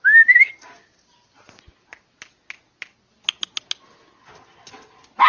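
A short rising high-pitched call, then a scattered run of sharp clicks as a large dog crosses a concrete floor, its claws and the hanging tag on its collar ticking.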